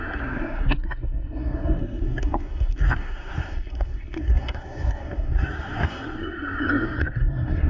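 Choppy river water sloshing and gurgling around a camera held at the water's surface, with scattered small splashes.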